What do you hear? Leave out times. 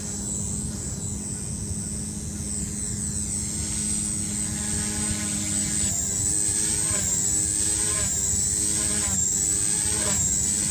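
Align T-Rex 150 micro RC helicopter flying: its electric motor and rotor give a steady high whine over a lower hum.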